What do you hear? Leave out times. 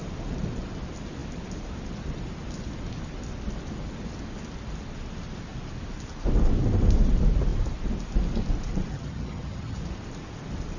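Steady heavy rain with thunder.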